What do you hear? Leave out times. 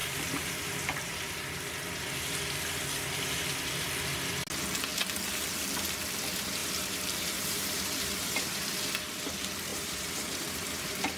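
Duck tongues, ginger, shallots and garlic sizzling in oil in a granite-coated frying pan as they are sautéed until fragrant, stirred with a wooden spatula that knocks and scrapes against the pan now and then.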